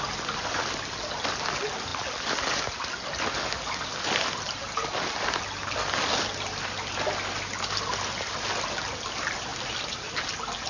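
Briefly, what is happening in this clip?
Small river flowing over stones: a steady, fairly quiet rush and trickle of water, with scattered brief clicks.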